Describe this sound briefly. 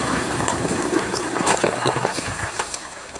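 Bicycle rolling along a paved road: a steady tyre and road noise with frequent rattles and clicks from the bike.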